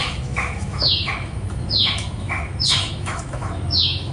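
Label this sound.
chirp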